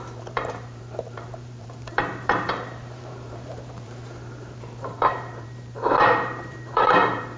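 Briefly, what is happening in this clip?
Irregular small metal clicks, clinks and scrapes as a metal band clamp is worked around the rubber boot of a ball and trunnion universal joint and tightened down.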